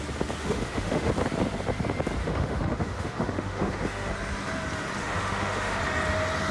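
Road and wind noise from a moving car on a wet highway, with wind buffeting on the microphone. A steady engine hum comes in about halfway through.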